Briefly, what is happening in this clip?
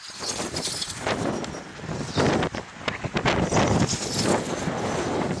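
Wind buffeting the microphone: a rough rushing noise that swells and fades in irregular gusts.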